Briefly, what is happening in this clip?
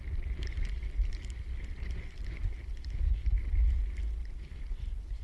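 Wind buffeting the microphone: an uneven low rumble that swells and drops, with faint scattered clicks above it.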